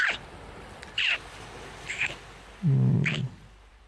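A man's close-miked mouth sounds: three short, high smacks about a second apart, then a brief low hum that runs into a fourth smack.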